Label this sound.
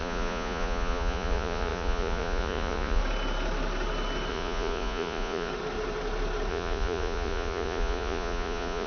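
marine diesel engine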